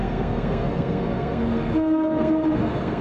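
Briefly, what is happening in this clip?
Qube diesel locomotive lashup of VL, B and G class units running through a station, engines and wheels giving a steady heavy drone.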